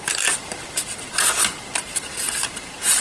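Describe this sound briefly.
Handling of cardstock: scattered light taps, rubs and rustles as glued sides of a paper box lid are pressed together.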